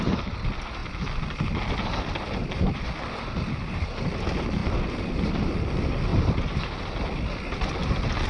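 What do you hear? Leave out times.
Wind buffeting the microphone of a mountain bike rider descending a trail, over a constant rumble of tyres rolling on dirt and the bike rattling over bumps.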